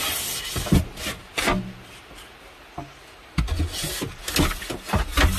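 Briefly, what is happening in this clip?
Bamboo poles being lashed together by hand with cord: scattered light clicks, rubbing and scraping of cord on bamboo.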